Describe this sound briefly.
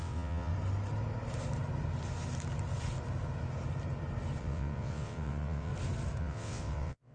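A John Deere tractor's diesel engine running steadily, with scattered crackles on top.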